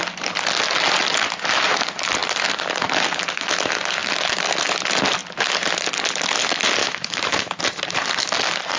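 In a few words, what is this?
plastic bag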